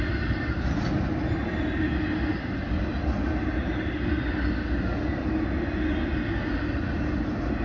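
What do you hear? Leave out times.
Double-stack intermodal container well cars of a freight train rolling past, a steady noise of steel wheels running on the rails.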